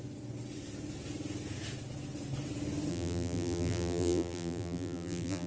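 A low, steady motor hum that grows louder about three seconds in and eases off after about four seconds, with a few light clicks.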